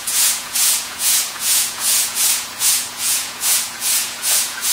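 Nikwax TX Direct waterproofing being sprayed from a pump bottle and worked over wader fabric by gloved hands: short hissing strokes, about two a second, in a steady rhythm.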